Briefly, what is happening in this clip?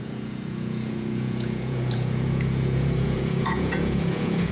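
Curry simmering in a wok, with a spatula stirring and tapping against the pan in a few short clicks.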